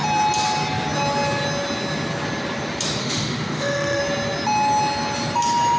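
Passenger train carriages rolling slowly over curved track and switches: wheels clacking over the rail joints a few times, with high steady squealing tones from the wheels that jump from one pitch to another every second or so.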